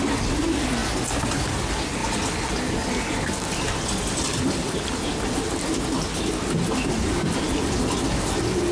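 A pigeon cooing in a steady, repeated low call, with a few faint clicks and taps scattered through.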